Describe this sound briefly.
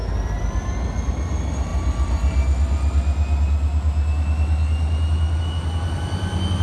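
Wheeling & Lake Erie diesel locomotives running, with a deep, steady engine rumble.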